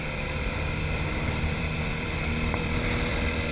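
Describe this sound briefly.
Small outboard motor on an inflatable boat running steadily under way, its pitch shifting slightly a couple of times.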